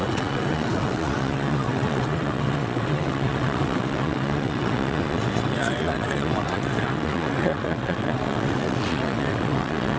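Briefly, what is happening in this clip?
Steady cabin noise inside a Boeing 747-400 airliner descending on approach: a continuous low rumble of engines and rushing air.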